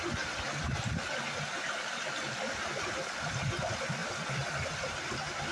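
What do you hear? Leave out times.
Steady rushing of flowing stream water.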